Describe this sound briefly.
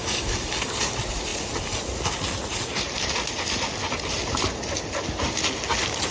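Dogs' paws scuffling and crunching through dry fallen leaves, a string of irregular crackles and rustles.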